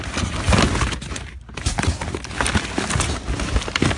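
Cardboard firework boxes being shifted and rummaged through by hand: rustling and scraping of cardboard with scattered knocks, the sharpest knock right at the end.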